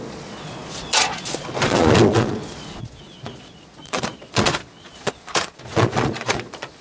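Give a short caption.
Steel panels and parts of a gas dryer knocking, clanking and rattling as it is pulled apart by hand, with clicks of a hand tool, in irregular clusters.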